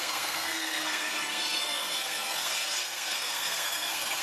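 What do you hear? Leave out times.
Ryobi 10-inch table saw cutting pine 2x4 stock.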